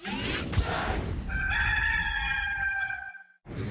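A brief rush of noise, then a rooster crowing once in a long held call that fades out about three seconds in.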